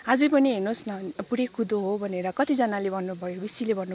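A woman speaking, with a steady high-pitched chirring of insects behind her voice.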